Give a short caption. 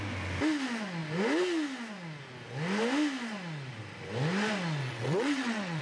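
Kawasaki Z1000's inline-four engine, at normal operating temperature and on its stock exhaust, revved over and over in neutral.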